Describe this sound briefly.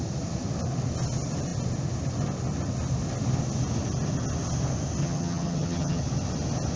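Large Corsica Ferries car ferry's engines running as it moves slowly past at close range: a steady low rumble with a steady high hiss over it.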